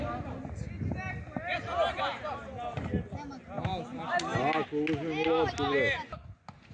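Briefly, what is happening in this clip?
Several voices shouting and calling out across a football pitch, with a few sharp knocks scattered among them.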